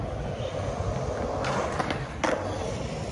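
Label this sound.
skateboard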